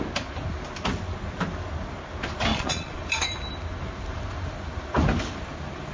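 Outdoor ambience with a steady low hum, scattered knocks and clanks, one brief high squeak about a third of the way in, and a louder thump about five seconds in.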